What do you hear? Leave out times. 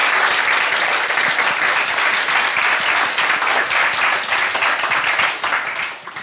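Audience applauding.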